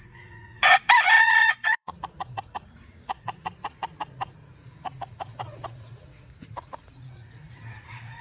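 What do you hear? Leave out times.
Several gamecock roosters crowing and clucking, often overlapping.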